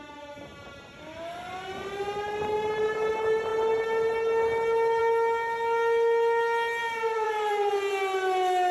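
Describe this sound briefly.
American Signal T135 rotating outdoor warning siren sounding the Attack signal.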